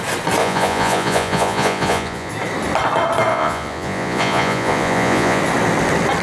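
Vegetables being grated on a metal box grater: quick, rhythmic scraping strokes, several a second.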